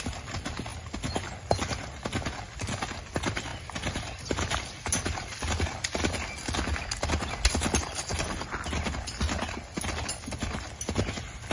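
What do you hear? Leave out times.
A bay horse's hooves beating on sandy dirt as it canters under saddle, a continuous run of dull hoofbeats over a steady low rumble.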